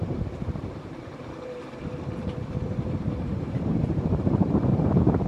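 Evergo 4P-8CLW ceiling fan running at speed, its downdraft buffeting the microphone with gusty wind noise that sets in suddenly and grows louder toward the end. A faint steady hum shows for a second or so partway through.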